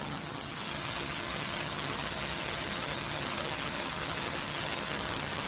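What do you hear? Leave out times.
Rushing water: a steady, even roar of a waterfall or fast mountain stream.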